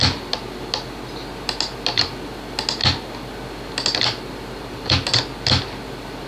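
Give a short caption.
Irregular sharp clicks of a computer mouse button and keyboard key, about a dozen, some in quick pairs.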